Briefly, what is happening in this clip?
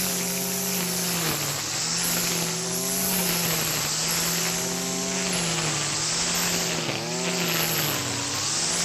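Stihl FS 460 two-stroke brushcutter running at high revs while cutting tall, wet grass.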